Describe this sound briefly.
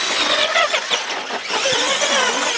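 Electric motors and gearboxes of Tamiya Lunchbox RC monster trucks whining. The pitch rises and falls again and again as they speed up and slow down.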